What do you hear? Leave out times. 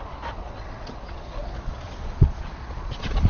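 A dog panting.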